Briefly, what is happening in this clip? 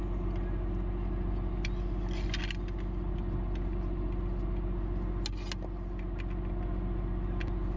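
A truck engine idling steadily, with scattered metal clicks and clinks from a come-along and line grip being handled and hooked onto an overhead power line.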